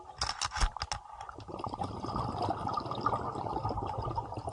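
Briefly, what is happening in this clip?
Scuba regulator underwater: long stretches of bubbling from exhaled breaths, with a few short, high hisses of inhalation in between.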